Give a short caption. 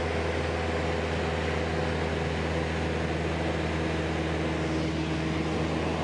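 Steady drone of a single-engine light aircraft's piston engine and propeller, heard inside the cabin in level flight, with a hiss of wind noise over it.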